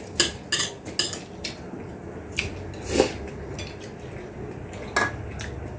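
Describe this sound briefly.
Scattered clinks and light knocks of spoons, plates and metal bowls during a meal, irregular and spread through the whole stretch.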